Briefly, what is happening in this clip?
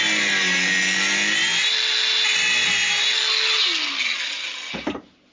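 Cordless angle grinder cutting into a metal skin fitting: a loud high whine that dips in pitch as the disc bites.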